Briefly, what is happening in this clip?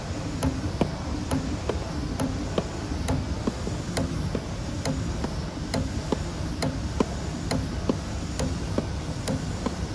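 CNC camless spring forming machine running steadily while coiling 0.8 mm compression steel wire springs.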